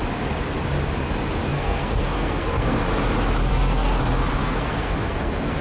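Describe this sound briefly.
Road traffic on a busy city street: cars and other motor vehicles passing close by, with a steady rush of tyre noise and low engine hum.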